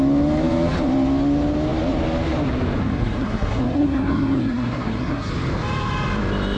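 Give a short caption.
Motorcycle engine under hard acceleration, its pitch climbing in steps and dropping at each gear change.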